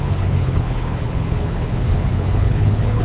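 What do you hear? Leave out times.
City road traffic heard from a moving bicycle: passing cars' engines and tyres over a steady low rumble.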